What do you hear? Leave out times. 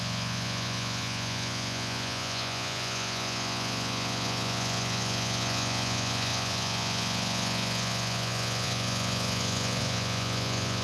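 Small engine of an AGT Industrial L12R mini excavator idling steadily, with no revving.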